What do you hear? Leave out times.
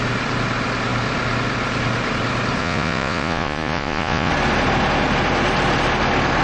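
A vehicle engine idling steadily.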